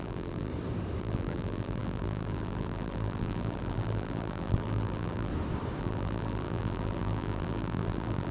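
Steady, even rushing of water flowing along a small ditch, with no distinct events.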